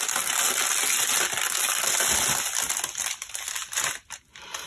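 Clear plastic packaging crinkling and rustling as a strip of small bagged diamond painting drills is unwrapped and handled. The crinkling thins out about three seconds in.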